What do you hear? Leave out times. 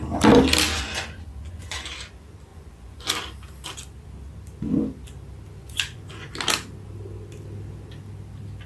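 Scattered clicks, snips and knocks of hand tools and tackle: crimping pliers, scissors and metal hooks handled and set down on a wooden table while a fishing leader is rigged.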